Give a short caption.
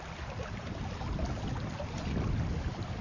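Wind rumbling on the microphone over the steady rush of a shallow river riffle, with a few faint splashes or knocks.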